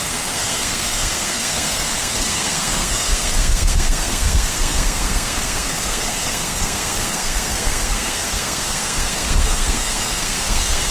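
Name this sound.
background noise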